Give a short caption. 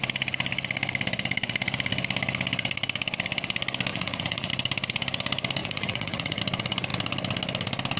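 Fishing boat engine running steadily with an even, rapid pulsing beat.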